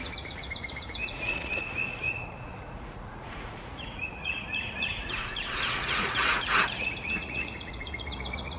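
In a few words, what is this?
power tool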